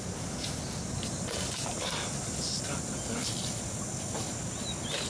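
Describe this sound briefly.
Outdoor garden ambience.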